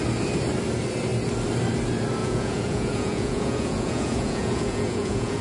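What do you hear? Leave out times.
Steady loud mechanical hum inside an airport apron passenger bus with its engine running, holding one even tone throughout.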